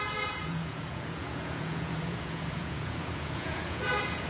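Steady background road-traffic noise with a short horn-like toot about four seconds in.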